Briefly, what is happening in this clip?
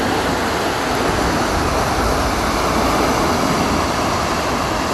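Steady rush of water churning out below the lock gates as the lock chamber is emptied to lower a boat.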